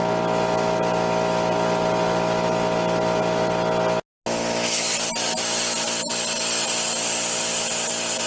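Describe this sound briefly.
Small 2-gallon oil-lubricated piston air compressor running steadily and loudly, pumping air through an inline oil/water separator into a reserve tank.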